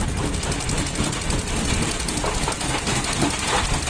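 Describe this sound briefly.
Rock-crushing plant running: crusher and conveyors grinding stone, a continuous loud rattling and clattering din.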